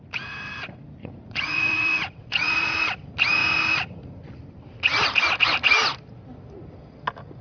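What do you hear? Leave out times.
Cordless brushless impact tool motor spinning freely in about nine short trigger pulls, each a steady whine.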